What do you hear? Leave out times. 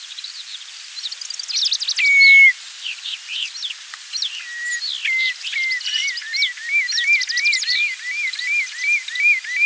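Common redshank calling.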